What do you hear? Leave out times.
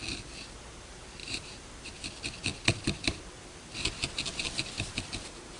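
Felting needle stabbing repeatedly into a wool ball on a foam pad.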